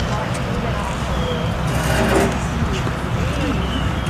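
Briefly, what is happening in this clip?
Open-air background with faint voices and a steady low hum, broken by a few sharp clicks; the band is not yet playing.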